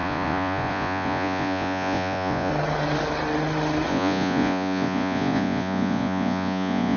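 Hot street semi truck's diesel engine at full throttle under heavy load, dragging a pulling sled. It runs loud and steady with a held pitch that wavers slightly.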